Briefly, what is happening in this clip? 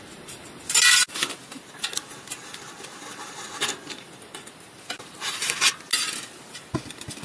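Intermittent metallic clicks, clinks and scrapes of hand tools on a bicycle's rear wheel.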